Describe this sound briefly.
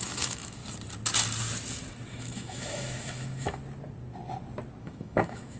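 Foil sheet and tissue paper crinkling in several short rustles as a hand smooths and presses them flat.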